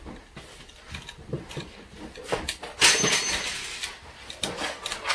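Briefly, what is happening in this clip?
Small plastic clicks and taps from a toy remote control and its clear plastic packaging being handled.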